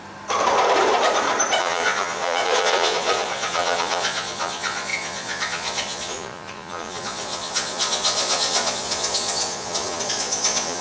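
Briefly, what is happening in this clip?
Milling machine drilling a 14 mm hole with a twist drill at slowed spindle speed: the motor hums steadily while the drill cuts into the metal.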